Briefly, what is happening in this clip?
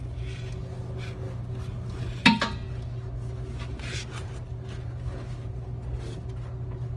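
Metal clanks of hand tools and parts knocking against the steel frame and airbag mounting plate.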